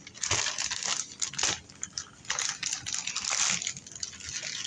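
Thin plastic food bag crinkling and rustling in several bursts as hands press and fold it, with a longer stretch of crinkling near the middle.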